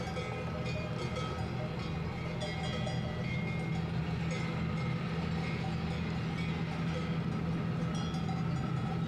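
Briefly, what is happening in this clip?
Cowbells on grazing cows clanking irregularly, over the steady low hum of an electric He 2/2 rack-railway locomotive pushing its carriages uphill. The hum grows slowly louder as the train approaches.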